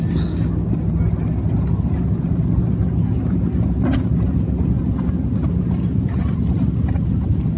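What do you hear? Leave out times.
Outdoor ambience.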